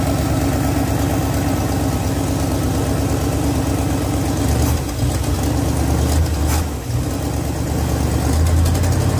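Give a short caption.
1982 GMC pickup's carbureted engine running steadily, its revs rising and falling a few times as the throttle is worked by hand at the Edelbrock carburetor.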